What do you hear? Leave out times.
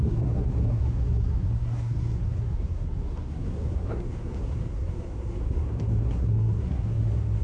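Tugboat's engine running with a steady low drone while under way with a barge on the tow line.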